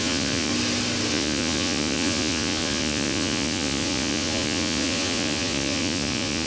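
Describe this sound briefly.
Steady machine hum with a constant hiss, holding the same pitch and level throughout.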